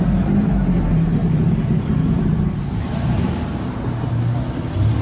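Street traffic: motor vehicle engines running close by, a low steady hum over road noise, with a deeper, louder engine coming in about five seconds in.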